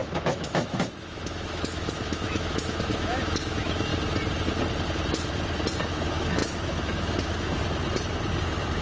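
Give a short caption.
Rail speeder engine idling steadily.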